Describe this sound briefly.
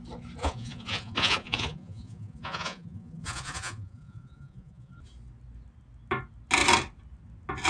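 Steel lantern parts being handled on a workbench.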